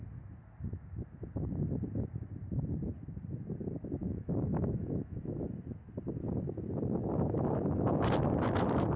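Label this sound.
wind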